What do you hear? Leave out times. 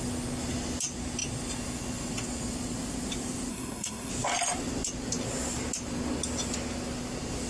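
Light metallic clicks and taps of hand tools working on a truck diesel engine, coming irregularly over a steady low hum.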